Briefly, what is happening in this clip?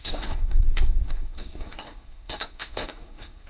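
Scattered small plastic clicks and taps as die-cast toy cars are handled and set into the starting gate of an orange plastic racing track.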